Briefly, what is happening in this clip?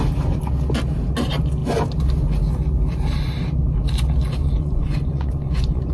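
A mouthful of raw leafy greens (chard and baby spinach) being chewed.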